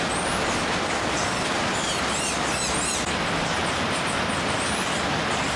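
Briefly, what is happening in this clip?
Small birds giving short, high chirps here and there over a steady background hiss.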